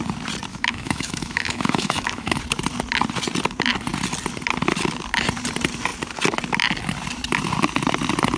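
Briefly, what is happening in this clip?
Ice skate blades scraping across clear, cracked lake ice, a continuous hiss broken by many sharp irregular clicks and crackles.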